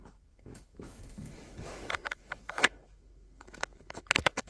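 Soft rustling with scattered brief taps and clicks, a hand patting and rubbing a dog's fur close to the phone's microphone. The loudest is a quick cluster of taps a little after four seconds in.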